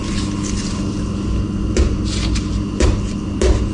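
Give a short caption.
Chef's knife slicing an eggplant on a wooden cutting board.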